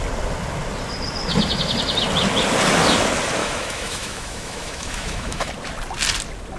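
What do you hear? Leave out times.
Ocean surf washing in slow swells, rising and easing a few times.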